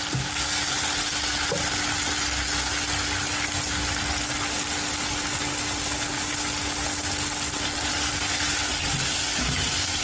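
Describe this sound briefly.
Diced potatoes, tomatoes and onions sizzling steadily in an aluminium pan over a gas flame, stirred with a wooden spoon that knocks against the metal a few times.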